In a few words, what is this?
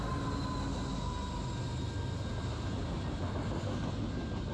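freight train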